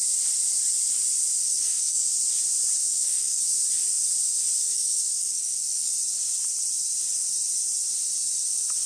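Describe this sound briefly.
Summer cicada chorus: a steady high-pitched hiss, with a few faint clicks.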